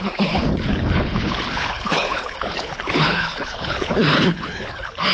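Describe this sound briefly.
Lake water splashing and sloshing close against the microphone as a swimmer strokes along at the surface, with short breathy gasps from the swimmer now and then.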